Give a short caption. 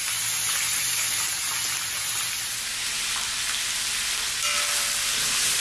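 Sliced bell peppers and onions sizzling in hot grapeseed oil in a discada; the sizzle starts suddenly as they hit the pan and stays steady and loud.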